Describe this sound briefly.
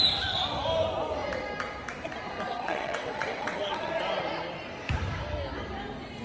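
Basketballs bouncing on a hardwood gym floor, with children's and adults' voices echoing through a large gym.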